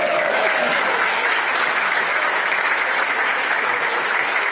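Church congregation applauding, a dense steady clapping that holds at one level throughout.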